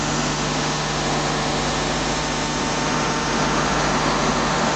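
Low, steady electrical hum with a faint hiss, the idle noise of the sound system with no one speaking.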